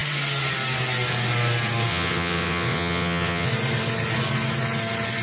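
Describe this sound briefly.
Electric power tool motor whirring steadily.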